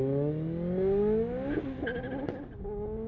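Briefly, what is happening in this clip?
Honda Civic SiR's VTEC four-cylinder accelerating hard from a standing start.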